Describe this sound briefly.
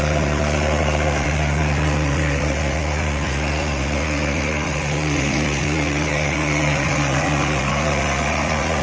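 Truck-mounted Vectorfog pulse-jet thermal fogging machine running while it sprays insecticide fog, a steady drone of even pitch.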